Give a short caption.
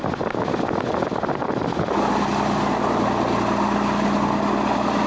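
Rescue boats' engines running steadily under way, with water rushing along the hulls.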